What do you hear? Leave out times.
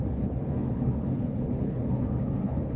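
Inside an electric local train's passenger car: a steady low rumble while it creeps along at reduced speed for high winds.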